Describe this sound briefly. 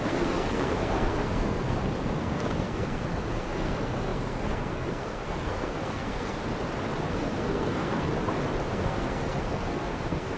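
Sea waves and surf, a steady, unbroken wash of noise.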